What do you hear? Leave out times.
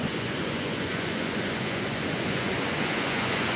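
Rough sea surf: a steady rumble of waves breaking and washing up a sandy beach.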